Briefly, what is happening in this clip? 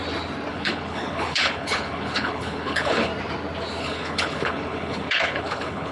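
Metal hand tools, a wrench and a ratchet, clinking and knocking against a steel front subframe and steering rack as the rack's bolts are undone. The clinks are sharp and scattered.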